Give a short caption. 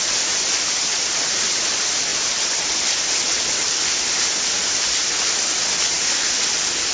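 Water sheeting off the rim of a large stone fountain basin and splashing into the pool below: a loud, steady rush that does not change.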